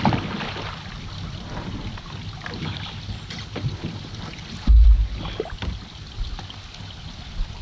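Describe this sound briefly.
A small boat moving on a calm river.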